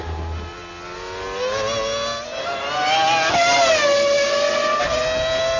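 Honda V10 of a 2000 BAR Formula One car, heard from onboard. It pulls from low revs, rises steadily in pitch, breaks and drops in pitch about three seconds in, then holds steady revs.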